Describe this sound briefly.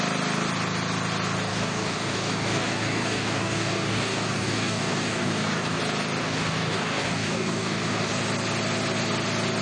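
Engine-driven multi-purpose chopper-shredder machine running steadily: a loud, constant mechanical drone.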